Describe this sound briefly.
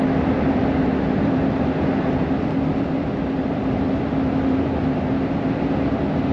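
Steady road noise of a car driving at an even speed, tyre and engine noise with a constant low hum at one pitch, heard from inside the cabin.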